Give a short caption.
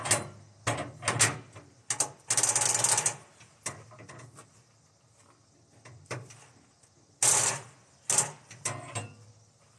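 Flatbed trailer strap winch being cranked tight with a winch bar.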